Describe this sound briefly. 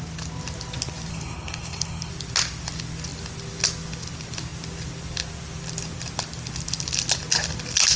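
Cellophane wrapper being picked at and peeled off a playing-card box: a few isolated crinkly ticks.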